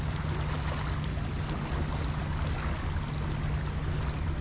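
Fast river current rushing and churning close to the microphone, a steady even wash of water noise, with a constant low hum underneath.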